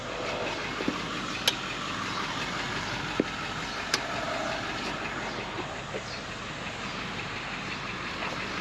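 Steady rattling mechanical noise from a wrecker tow truck and the junk car on its lift, with a few sharp metallic clanks.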